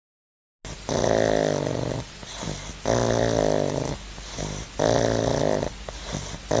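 A sleeping pug snoring: four snores about two seconds apart, beginning after about a second and a half of silence.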